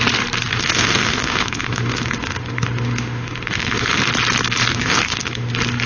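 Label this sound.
plastic bag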